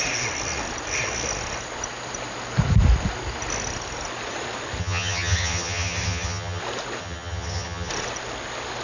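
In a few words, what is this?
fishing reel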